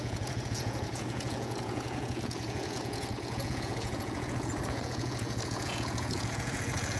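Motorcycle engine running steadily, with an even, rapid firing pulse.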